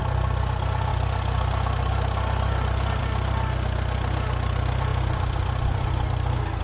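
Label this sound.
tractor engine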